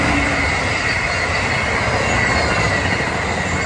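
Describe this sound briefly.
Amtrak passenger train passing a station platform at speed.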